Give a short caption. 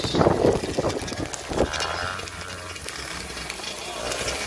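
Small two-stroke youth motocross bike (KTM 65) riding around a wet track, its engine note rising and falling as it revs and changes gear, with a few louder swells as it comes near the camera. Another small motocross bike can be heard running further off.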